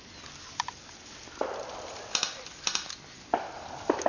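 Dry leaf litter and twigs crunching and rustling in two short bursts as someone shifts about on the forest floor, with a few sharp clicks in between.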